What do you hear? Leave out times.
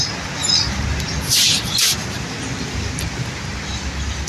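Australorp chickens clucking.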